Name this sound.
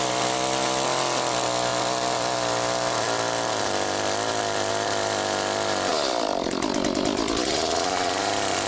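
chainsaw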